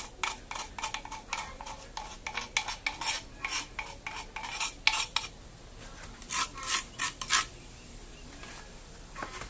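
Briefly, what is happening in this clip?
Paper lining crinkling as it is pulled out of a hardened sand-and-cement vase casting.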